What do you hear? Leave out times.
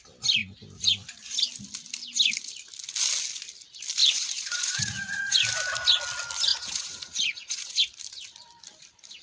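Small birds chirping.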